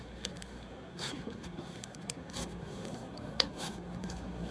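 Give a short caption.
Butter slime being kneaded and stretched in the hands close to the microphone: scattered sticky clicks and crackles.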